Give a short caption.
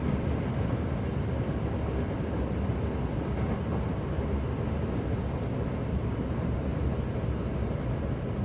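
Toei 5300 series subway train running steadily between stations, heard from inside the car: an even, low rumble of wheels on rails with a few faint clicks from the track.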